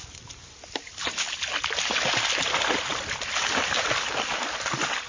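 A dog splashing through shallow water as it wades and swims out, starting about a second in.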